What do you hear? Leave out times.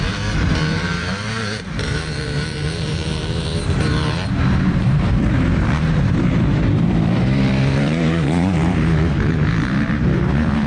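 Motocross dirt bike engines revving hard, the pitch climbing and dropping again and again as the riders accelerate out of corners and shut off the throttle.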